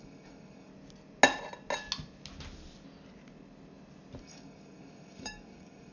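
Metal tongs clinking against a ceramic bowl as roasted cauliflower florets are set down: one sharp ringing clink about one and a half seconds in, two smaller clinks just after, then two faint taps later on.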